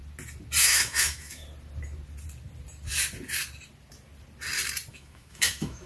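Felt-tip marker scratching on styrofoam as it traces around the rim of a plastic net pot: a few short, scratchy strokes, the loudest about half a second in.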